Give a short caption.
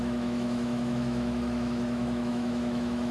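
Steady low hum with one strong tone and fainter evenly spaced overtones, over a light hiss.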